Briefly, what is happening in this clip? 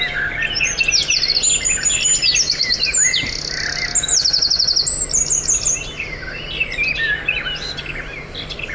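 Songbirds singing.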